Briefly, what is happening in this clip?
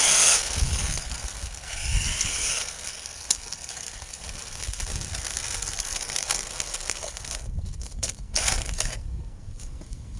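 Footsteps crunching on gritty asphalt, with uneven low rumbling on the microphone.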